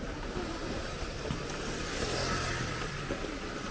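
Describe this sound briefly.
Busy narrow-street ambience with a steady low rumble of traffic.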